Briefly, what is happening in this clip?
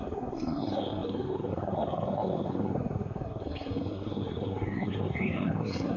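Sikorsky UH-60M Black Hawk helicopter approaching overhead, its rotor and twin turboshaft engines growing steadily louder. Faint bird chirps sound above it.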